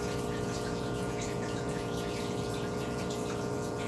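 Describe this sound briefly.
Reef aquarium's pumps humming steadily, with the constant hiss of moving water.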